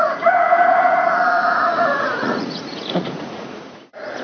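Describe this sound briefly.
A rooster crowing.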